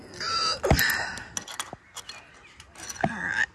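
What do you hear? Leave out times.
Sharp metal clinks of a steel adjustable wrench knocking against a dynabolt anchor as it is tightened into a brick wall.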